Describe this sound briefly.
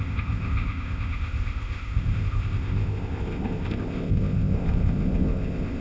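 Motorboat engine of a small inflatable boat running under way, its note shifting up and down a few times.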